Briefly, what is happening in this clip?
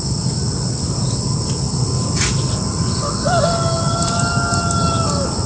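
Steady high-pitched insect chorus over a low background rumble.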